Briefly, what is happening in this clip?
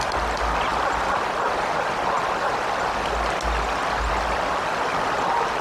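Steady rushing outdoor noise, like running water, with a very low rumble coming and going and faint short chirps now and then.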